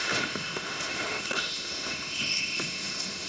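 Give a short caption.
Fishing gear being handled in a small boat.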